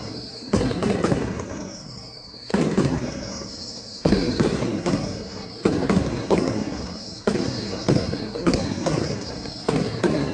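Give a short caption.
Mascletà fireworks.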